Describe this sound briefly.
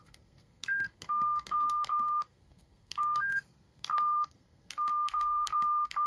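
Samsung SGH-T410 flip phone's keypad beeps as its keys are pressed over and over to scroll through menus. Most are short beeps at one pitch, some held a little longer.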